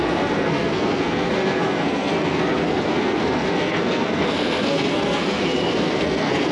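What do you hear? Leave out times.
Steady low rumbling drone of an underground metro station, heard while riding a running escalator up to the concourse.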